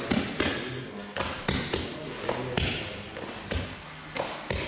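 Pieces of varkey dough being set down and pressed by hand onto a sheet-metal baking tray: a run of irregular thumps and taps, about two a second.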